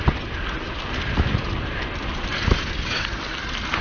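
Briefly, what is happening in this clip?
Mountain bike riding a trail: steady wind rush and tyre rumble, with scattered irregular knocks and rattles from the bike over bumps.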